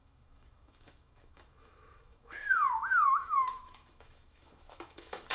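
A person whistling a short phrase, about a second long, a little over halfway through: the pitch drops, wavers up and down twice, then settles. A few light clicks and taps of a cardboard box being opened follow near the end.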